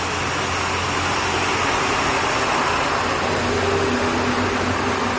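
Outdoor heating and air-conditioning unit running: a steady fan rush over a low hum, growing slowly louder, with a steady mid-pitched tone joining about three and a half seconds in.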